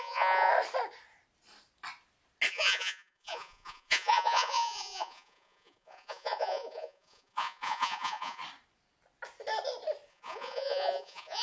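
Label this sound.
child laughing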